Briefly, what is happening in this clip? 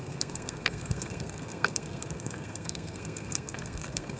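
Outdoor forest ambience.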